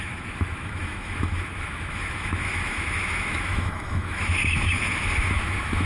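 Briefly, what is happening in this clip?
Skis running over snow with a steady rush of wind.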